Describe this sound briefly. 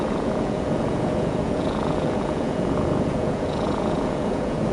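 Ragdoll cat purring steadily as it is stroked.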